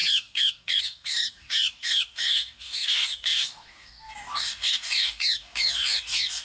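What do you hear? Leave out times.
Rose-ringed parakeets calling in rapid strings of short, shrill, high-pitched screeches.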